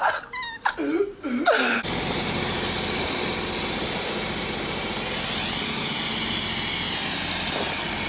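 About one and a half seconds in, the loud steady engine of a motor canal boat under way takes over, with water rushing along the hull and a thin steady high whine over it.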